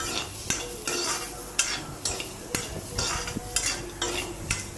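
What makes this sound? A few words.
stir-frying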